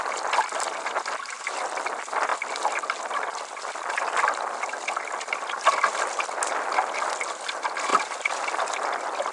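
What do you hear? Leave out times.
Water splashing and lapping against the bow of a wooden kayak moving through choppy river water, in many short irregular splashes.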